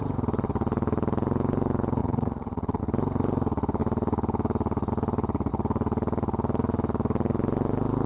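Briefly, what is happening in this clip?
Yamaha Raptor 660 quad's single-cylinder four-stroke engine being ridden gently during break-in, heard through a helmet-camera microphone.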